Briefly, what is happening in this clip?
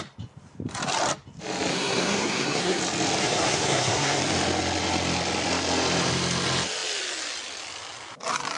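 Electric jigsaw cutting through an OSB sheet, running steadily in two long stretches with a short break and a few clicks between them.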